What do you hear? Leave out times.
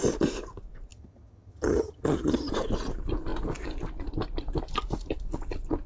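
Close-miked eating sounds of large red shrimp: shells cracked and peeled by hand, with crunching and wet chewing, in a dense string of sharp crackles and clicks.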